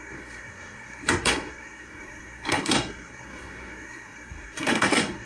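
Control-panel push buttons on an Arçelik 7103 Y washing machine clicking as options are selected and the cycle is started: three presses about a second and a half apart, each a quick double click, the last a short run of several clicks.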